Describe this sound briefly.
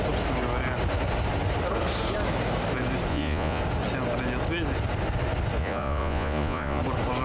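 A man speaking over loud, steady aircraft engine noise that runs without a break and masks much of his voice.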